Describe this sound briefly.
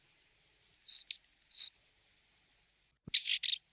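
Northern wheatear singing.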